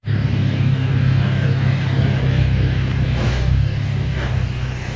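A motor vehicle's engine running steadily nearby, a loud low hum that cuts in suddenly just after the start and eases off slightly near the end.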